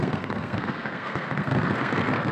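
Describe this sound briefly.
Loud festival fireworks going off in a dense, unbroken barrage: countless bangs and crackles run together into one continuous din.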